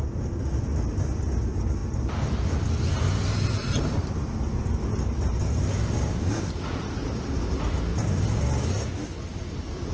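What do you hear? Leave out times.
Super Late Model dirt-track race car's V8 engine heard from inside the cockpit, running loud and hard with its pitch rising and falling as the throttle comes on and off, with the engines of the cars just ahead mixed in.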